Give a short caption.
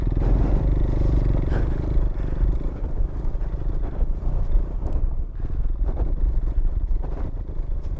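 Motorcycle engine running as the bike rides slowly over a loose, stony riverbed, with stones clattering and scraping under the tyres.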